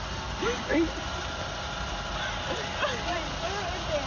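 Short bursts of laughter and indistinct voices from a few people over a steady low rumble.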